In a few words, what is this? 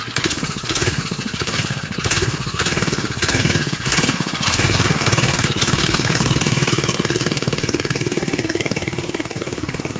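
mini bike engine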